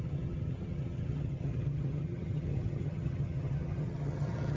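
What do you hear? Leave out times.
Steady, loud low rumble of a car driving at speed on a motorway, heard from inside the car.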